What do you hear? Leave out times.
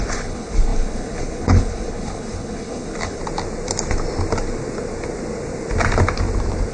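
Typing on a computer keyboard: scattered keystrokes in short runs.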